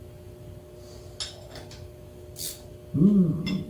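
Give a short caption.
Scattered light metallic clicks and clinks of hand tools and parts at the front wheel spindle of a John Deere 4720 compact tractor, over a faint steady hum.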